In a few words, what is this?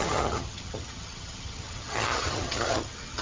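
hairbrush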